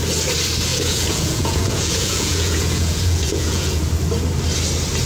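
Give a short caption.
Beef and spice masala sizzling in hot oil in an aluminium pressure cooker, stirred with a wooden spatula.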